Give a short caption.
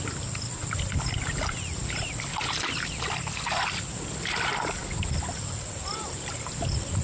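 Hands splashing and sloshing in shallow muddy water in short irregular splashes, groping through the mud for fish.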